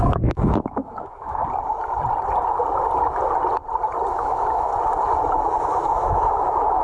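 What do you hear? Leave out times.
Underwater sound heard through a camera's waterproof housing.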